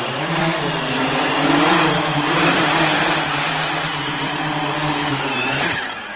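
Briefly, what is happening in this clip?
MikroKopter octocopter's eight electric motors and propellers buzzing as it flies in low and sets down on the lawn, the pitch wavering as the motors adjust.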